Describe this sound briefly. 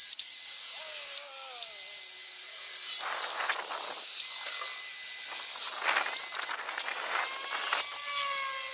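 Cordless drill running as it bores pilot holes into a wooden deck railing: a steady, hissing whir with a motor whine that falls in pitch early on and later holds steady.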